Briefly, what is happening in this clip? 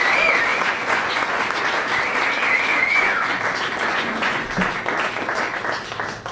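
Audience applauding, with a few long, wavering high whistles over the clapping.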